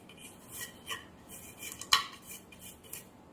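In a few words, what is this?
brush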